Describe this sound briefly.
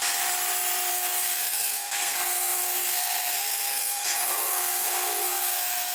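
Table saw ripping walnut boards.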